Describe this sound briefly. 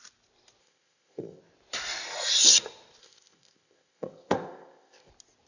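Wooden hand plane cutting shavings from a board.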